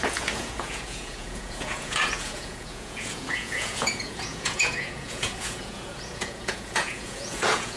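A scatter of light clicks, knocks and small clatters from someone moving about and handling things close by, with one sharp knock about seven and a half seconds in, the loudest sound.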